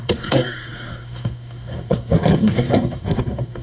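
Handling noises: a few sharp clicks, the loudest about half a second in, then lighter clicks and taps from about two seconds on, as a small antenna is connected to a handheld antenna analyzer's BNC adapter.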